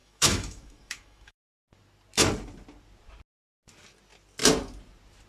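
Slices of bread set down one at a time on a parchment-lined metal baking tray: three short thuds about two seconds apart, with a dead silence between each.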